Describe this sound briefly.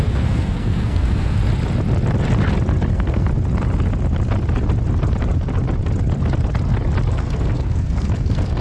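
Luscombe light plane's engine and propeller running through a landing, buried in heavy wind rush on an outside-mounted camera.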